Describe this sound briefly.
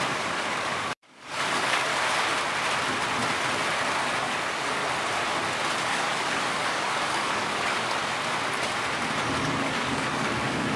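Steady rain drumming on a corrugated tin roof, with runoff dripping from the eaves.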